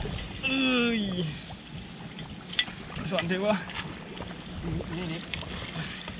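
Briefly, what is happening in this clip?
Water sloshing and water hyacinth leaves rustling as a man wades and reaches down among the pond plants.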